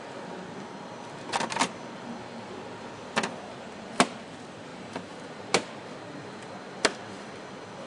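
Plastic front grille of a Volkswagen Golf R being pressed onto the car's front end by hand, its clips snapping in as a series of sharp clicks. There are three clicks in quick succession a couple of seconds in, then single ones every second or so, over a steady background hiss.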